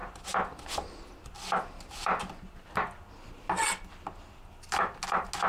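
Chef's knife slicing red onions on a cutting board: a string of sharp chopping strokes at an irregular pace, roughly two a second.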